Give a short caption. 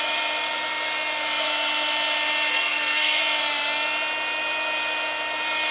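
Handheld heat gun running with a steady fan-motor whine, drying a freshly poured layer of acrylic paint.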